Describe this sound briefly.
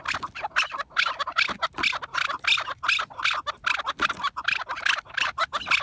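Chukar partridges calling.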